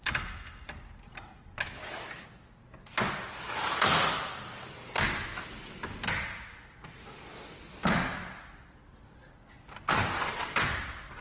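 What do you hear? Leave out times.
Vinyl glazed panels of a PGT Eze-Breeze four-track porch window being fitted into and slid up and down their aluminum frame tracks: a run of clicks, knocks and short sliding rattles, with several sharp clacks as the panels stop.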